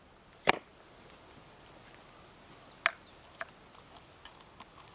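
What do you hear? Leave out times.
Hatchet striking firewood set on a stone block: scattered sharp wooden knocks.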